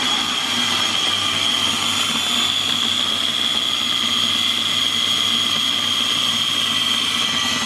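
A Philips Comfort blender's motor unit runs steadily on its chopper bowl, puréeing cooked chickpeas into hummus. It holds a constant high whine throughout.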